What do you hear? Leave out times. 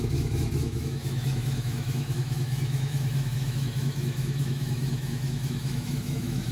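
Ford Mustang Mach 1 V8 running steadily with a loud, low exhaust rumble.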